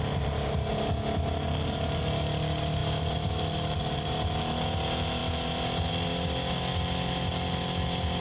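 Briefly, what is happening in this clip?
Turbo-diesel pickup truck engine under full throttle, pulling a weight-transfer sled in a 2.6-inch-turbo-class truck pull.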